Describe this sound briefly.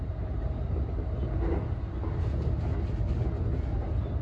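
Keihin-Tohoku line E233-1000 series electric commuter train running at speed, heard from inside the leading car: a steady low rumble of wheels on rail with a steady hum over it. A few sharp clicks as the wheels cross rail joints and points.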